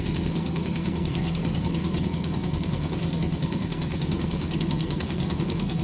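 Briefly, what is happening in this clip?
Isuzu Elf light truck's diesel engine idling steadily with the engine bay open, run to circulate water through the freshly repaired and refilled radiator and check it for leaks.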